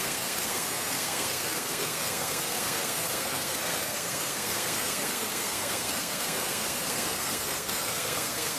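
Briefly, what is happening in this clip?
Waterfall in full flow, the falling water making a loud, steady rushing noise.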